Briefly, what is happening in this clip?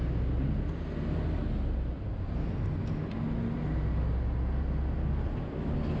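Inside a moving city bus: steady low engine rumble and road noise.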